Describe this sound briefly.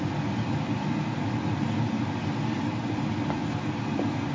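A steady low background rumble, with the soft scraping of a spoon stirring dry flour in a metal bowl and a few light clicks of the spoon against the bowl.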